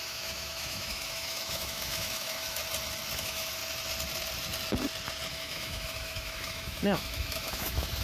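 K'nex coin pusher running: its plastic gear train and pusher arm turning steadily, with a faint steady whine and one sharp click about four and a half seconds in.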